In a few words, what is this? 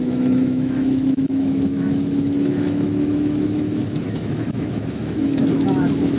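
car engine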